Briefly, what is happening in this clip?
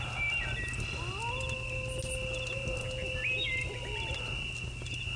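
Eerie ambient soundscape: a steady low rumble under a constant high whine.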